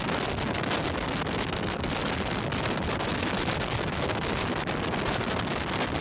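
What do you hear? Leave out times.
Speedboat under way.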